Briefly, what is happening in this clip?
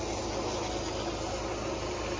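Sewer vacuum truck running steadily.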